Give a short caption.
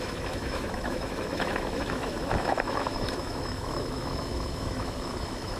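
Wind buffeting the microphone and tyre rumble from an electric beach cruiser rolling over brick pavers.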